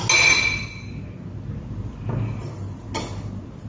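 Metal utensil clinks sharply against a glass bowl about a third of a second in and rings briefly. Fainter taps and scrapes of a spoon and fork in breadcrumbs follow twice later on.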